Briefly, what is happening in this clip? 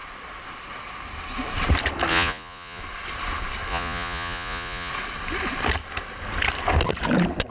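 Whitewater rapids rushing around a hydrospeed board at water level.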